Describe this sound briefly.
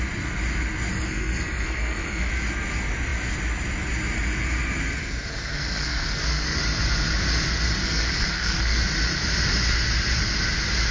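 Snowmobile engine running as the sled travels along a trail, its pitch sliding up and down with the throttle, under a steady low rumble of wind on the helmet microphone.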